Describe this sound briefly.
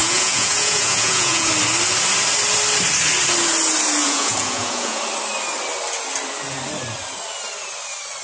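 Cordless drill drilling: a shorter, uneven run.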